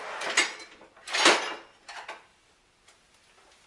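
Kitchen utensils being rummaged and handled: rattling in the first second, one sharp clack about one and a half seconds in, then quiet.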